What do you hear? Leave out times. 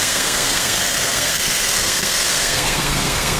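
Heavy rain falling on a road, a steady even rush of noise, with traffic on the wet surface. The sound shifts abruptly a few times as the footage cuts between shots.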